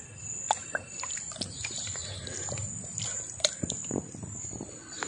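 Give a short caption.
Small splashes, sloshes and drips of shallow stream water as a hand moves a large fish about at the surface, with scattered light clicks. A steady high insect drone carries on behind.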